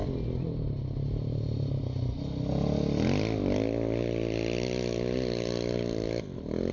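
Sidecar outfit's motorcycle engine revving hard under full throttle, its rear wheel spinning in loose dirt. The pitch climbs a little over two seconds in and holds high, then drops off sharply about six seconds in, followed by a couple of short blips of throttle.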